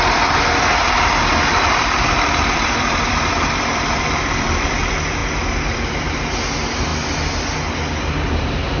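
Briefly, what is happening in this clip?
Irish Rail 22000 Class diesel railcars running at a station.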